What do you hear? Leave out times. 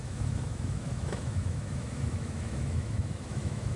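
Cockpit noise of a Cessna Citation Bravo business jet decelerating on the runway after touchdown: a low rumble from the wheels and airframe.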